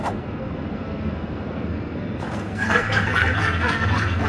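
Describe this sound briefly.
Laughter.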